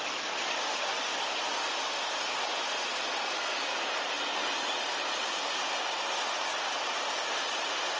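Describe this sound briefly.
Romanian class 60 (LDE 2100) Sulzer diesel-electric locomotive approaching, its engine growing steadily louder.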